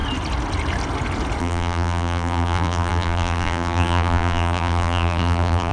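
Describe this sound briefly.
Steady trickle and splash of water running into a koi pond, with faint high chirping at times in the background.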